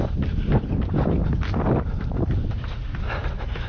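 Wind rumbling across the microphone of a camera carried by a runner, with his footfalls as a steady stride rhythm of roughly three steps a second.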